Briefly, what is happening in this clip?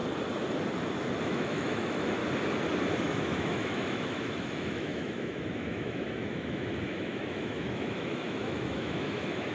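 Ocean surf breaking and washing up the sand: a steady rushing wash that slowly swells and eases.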